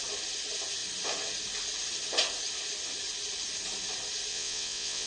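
Steady hiss of background noise, with two faint knocks, about a second apart, a little after the first second.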